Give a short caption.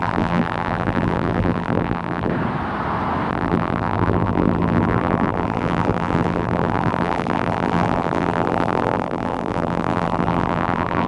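Continuous outdoor din of road traffic and jet aircraft noise, with wind buffeting the microphone.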